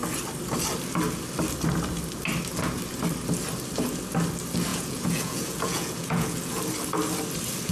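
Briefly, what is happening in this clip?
Chopped onions sizzling in oil and butter in a frying pan.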